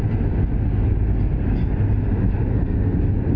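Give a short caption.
Double-stack container well cars of a BNSF freight train rolling steadily past, the even noise of steel wheels running on the rails.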